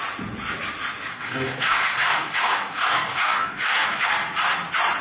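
A hand brush scrubbing a cow's hide in quick, even strokes, about three a second, starting a couple of seconds in.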